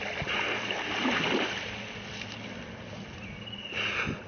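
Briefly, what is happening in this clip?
Water splashing and sloshing as people wade around a flooded four-wheel drive, over a steady low hum.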